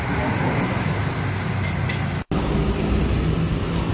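City street traffic noise, a steady rumble of passing vehicles, with indistinct voices. It drops out for a moment about halfway through.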